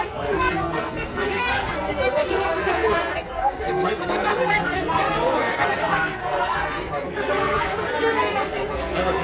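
People talking, with several voices overlapping as chatter.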